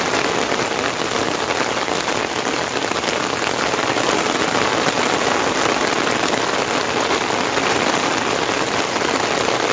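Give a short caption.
Heavy rain falling steadily, drumming on an umbrella overhead and splashing on the paved road.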